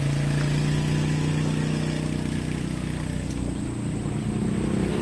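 Engine of a motor vehicle on the adjacent road, running steadily and loudly close by with an even engine note. It cuts off suddenly near the end.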